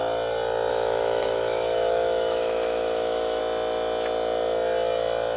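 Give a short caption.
DeWalt FLEXVOLT 60V cordless air compressor's motor running steadily, building its tank back up to pressure after use. A few sharp clicks sound over it.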